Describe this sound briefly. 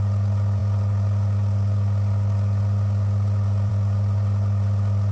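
Bench-top Timken-style lubricity tester running steadily under a load of eight weights, its electric motor turning a brass test roller. It gives a constant hum with a strong low tone, a weaker tone above it, and no change in pitch or level.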